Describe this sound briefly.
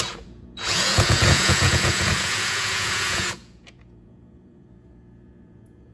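A power driver backs screws out of a Husqvarna 125BV leaf blower's housing.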